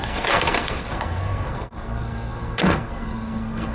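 Paper and envelopes rustling and shuffling as hands sort through a cardboard box of paperwork, with one sharper, louder sound about three seconds in.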